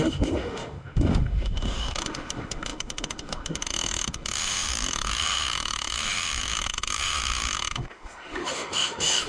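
Fishing reel's drag giving line to a hooked arapaima: a burst of rapid clicking that turns into a steady buzz for a few seconds and then stops suddenly, with more clicks near the end. A heavy splash from the thrashing fish comes about half a second in.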